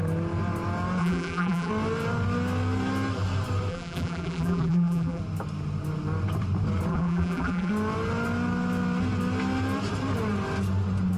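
Honda CRX race car's engine driven hard, heard from inside the cabin: its pitch climbs through the revs, falls away about three and a half seconds in, then climbs again and falls once more near the end.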